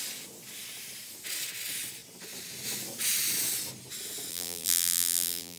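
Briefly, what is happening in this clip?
Orenstein & Koppel 0-4-0 steam locomotive working with its cylinder drain cocks open.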